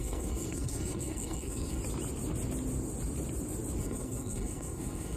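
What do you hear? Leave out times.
Steady, high-pitched pulsing trill of an insect chorus in the forest.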